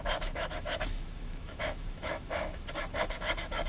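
Felt brush-tip marker rubbed across a grid-paper journal page in quick short strokes, about six a second, colouring in small squares. The strokes pause briefly about a second in, then start again.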